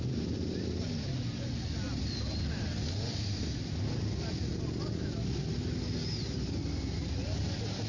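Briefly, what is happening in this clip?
Many motorcycle engines running as a line of bikes rides slowly past, with people talking in the crowd.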